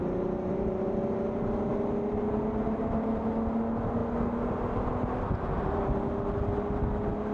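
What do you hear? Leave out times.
A Volkswagen 12-valve VR6 engine and exhaust, heard from inside the car as it cruises in gear. The engine note climbs slowly and steadily as the car gathers speed, over a constant low road and wind rumble.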